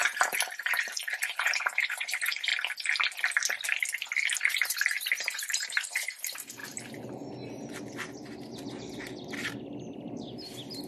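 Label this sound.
frying fish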